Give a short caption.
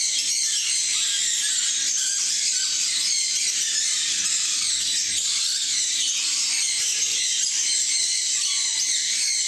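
A large flock of budgerigars chattering, many birds chirping at once in a steady, high-pitched din.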